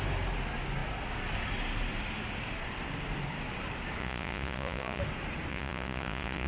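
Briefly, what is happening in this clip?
City street ambience: road traffic of cars and trucks going past, with passers-by talking.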